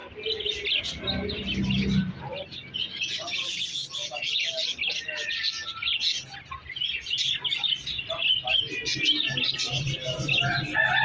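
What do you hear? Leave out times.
Caged aviary birds chirping and twittering in a dense, rapid chorus.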